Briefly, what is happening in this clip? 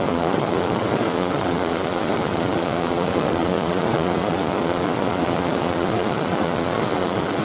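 Steady, loud rush of Eagle Falls: whitewater pouring over granite boulders, an even wash of noise.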